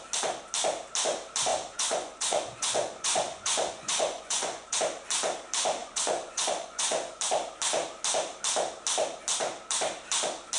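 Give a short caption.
Jump rope skipping on a wooden floor.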